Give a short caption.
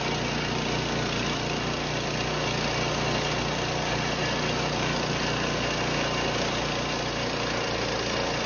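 Timbery M100 portable bandsaw mill running steadily, its small gas engine held at high speed while the band blade cuts lengthwise along a timber as the saw head is pushed down the track.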